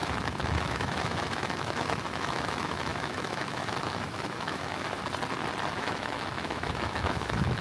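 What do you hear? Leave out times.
Heavy rain falling steadily and hard on surfaces.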